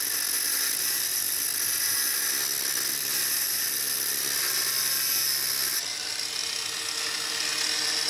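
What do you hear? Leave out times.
Abrasive cut-off disc grinding a lengthwise groove into the threads of an old steel head bolt held in a vise, making a steady high-pitched whine, to turn the bolt into a thread-cleaning tool.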